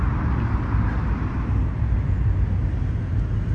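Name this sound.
road traffic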